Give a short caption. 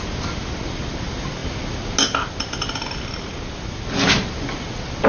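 Metal CNC router parts (aluminium plates, steel linear rails, a hex key) handled and set down on a worktable: about a dozen separate knocks and clinks.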